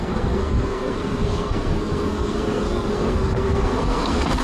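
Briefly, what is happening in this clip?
Electric motor whining steadily while riding at speed over wind and road rumble.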